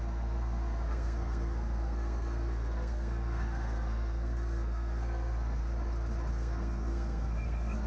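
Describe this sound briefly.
John Deere X585 garden tractor's engine running steadily under load as it pushes snow with its front blade.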